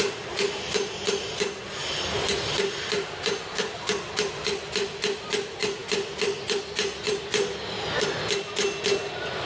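Hand hammer striking a 30 mm socket used as a drift, tapping a 6204 ball bearing into a motorcycle front wheel hub: a steady run of sharp metal-on-metal taps, about three a second, with two short pauses.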